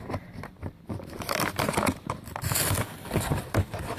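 Cardboard door of an advent calendar being torn open and a lip cream in a plastic sleeve pulled out: a few sharp tearing and crinkling sounds starting about one and a half seconds in, with a sharp click near the end.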